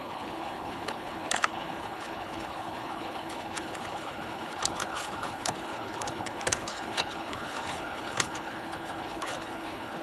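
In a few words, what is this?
handling noise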